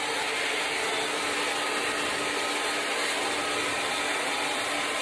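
Handheld hair dryer running steadily, a constant rush of air with a faint low hum under it.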